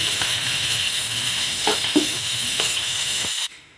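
Sliced onions frying in plenty of hot oil: a steady sizzling hiss with a couple of sharp knocks near the middle. It cuts off suddenly about three and a half seconds in.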